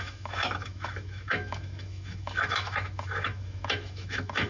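Sharp metal clinks and light scraping of an 18 mm offset wrench being fitted and worked on a steering-rack mounting nut, several separate clinks spread over the few seconds. A steady low hum runs underneath.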